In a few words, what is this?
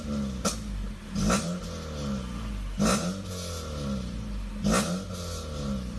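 car exhaust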